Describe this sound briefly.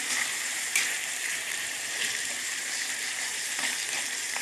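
Chopped onion and garlic sizzle softly in hot oil in a pan, with a few clicks.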